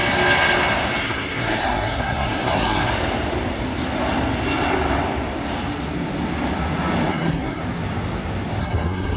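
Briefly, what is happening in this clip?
Boeing 757-200 freighter's twin turbofan jet engines at takeoff thrust: a steady, loud jet roar as the airliner lifts off and climbs away.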